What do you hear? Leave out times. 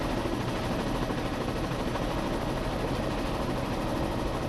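Bell 206 JetRanger helicopter's turboshaft engine and rotor running steadily, heard from inside the cabin.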